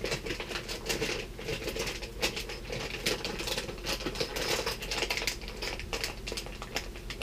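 Plastic fishing-lure packaging crinkling and rustling in the hands, with many small irregular clicks and taps.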